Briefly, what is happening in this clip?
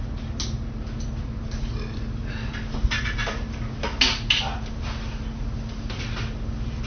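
A steady low mechanical hum with scattered clunks and clatter.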